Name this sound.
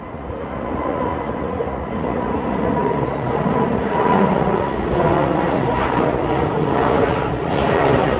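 jet airliner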